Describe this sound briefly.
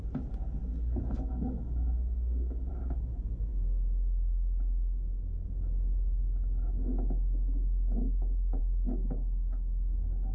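Power and network cables being plugged into the back of a Synology DS416 NAS.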